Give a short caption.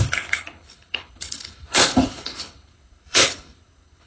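Scattered clicks, taps and short rustles of fishing tackle being handled on a tabletop mat: monofilament line, a float, a swivel and a hook.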